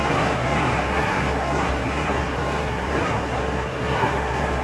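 An exercise bike pedalled at a steady pace, giving a continuous whirring whoosh with a low hum. It cuts off abruptly near the end, leaving a much quieter background.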